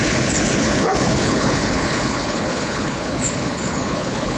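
Steady wash of ocean surf and wind, with one short, loud animal call about a second in.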